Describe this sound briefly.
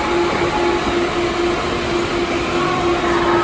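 Railway station ambience: a continuous train rumble under a steady low hum.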